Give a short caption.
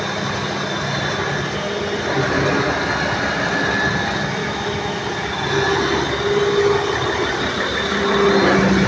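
Heavy diesel truck engine running steadily, powering the truck-mounted hydraulic crane through a lift.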